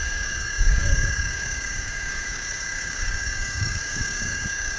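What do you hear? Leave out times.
Insects calling steadily outdoors, several unchanging high tones held throughout.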